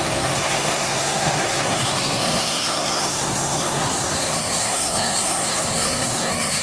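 Modified Free Class pulling tractor running flat out as it drags the weight sled, a loud, dense, steady engine noise. About two seconds in, a high whine climbs and then wavers up and down a little faster than once a second.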